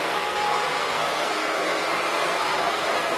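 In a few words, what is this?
vacuum cleaner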